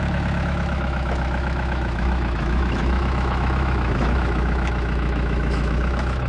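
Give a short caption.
Diesel engine of a truck with a forklift mast mounted on its front, running continuously while the forklift works. Its engine note shifts in pitch several times as the revs change.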